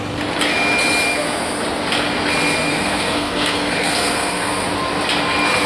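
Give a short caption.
Automated battery-pack assembly machinery with industrial robots running.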